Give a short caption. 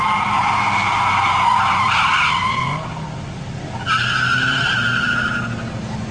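Nissan Sil80 drifting: tyres squealing in long, wavering screeches that break off briefly a few times, over the engine revving up and down.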